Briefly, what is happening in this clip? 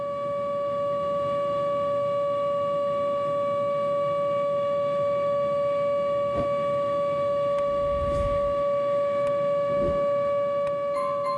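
A ship's horn sounding one long, loud blast at a single steady pitch.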